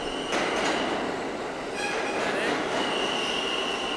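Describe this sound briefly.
New York City subway train pulling into the station.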